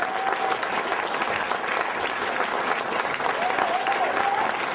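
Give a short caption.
Audience applauding steadily.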